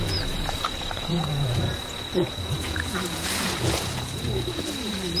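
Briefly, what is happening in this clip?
Feeding mountain gorillas making low, wavering rumbling grunts, the contented calls they give while eating, with scattered short snaps of chewed or broken vegetation. A thin steady high whine runs behind them.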